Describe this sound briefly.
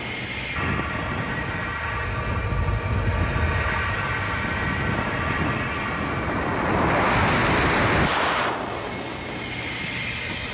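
Opticwash smartphone-cleaning machine running through its wash cycle, heard from inside its chamber: a steady mechanical whir with hissing water spray.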